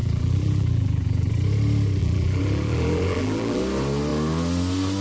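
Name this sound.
motorcycle engine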